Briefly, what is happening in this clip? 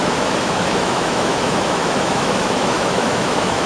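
Steady, even rush of flowing water, with no separate splashes or drops.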